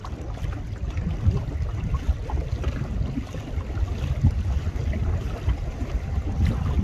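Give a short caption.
Wind buffeting the microphone in an uneven, gusty low rumble, over the lap of small waves on wind-ruffled water.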